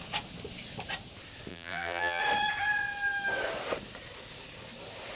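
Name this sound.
rooster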